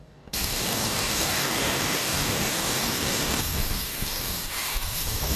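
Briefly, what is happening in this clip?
Angle grinder with a thin cut-off disc cutting through a polished stainless steel pipe.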